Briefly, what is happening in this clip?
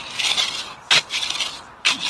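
About five sharp, irregularly spaced strikes of a hand digging tool driven into the earth of a bank.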